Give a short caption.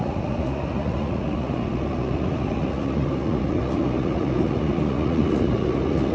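Subway train running, heard from inside the car.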